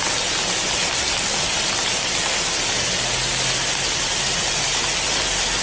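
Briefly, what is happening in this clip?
Steady rush of rain-fed flood water pouring down a rocky hillside.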